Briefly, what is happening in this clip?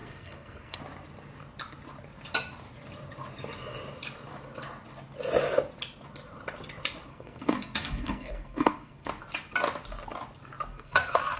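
Eating sounds.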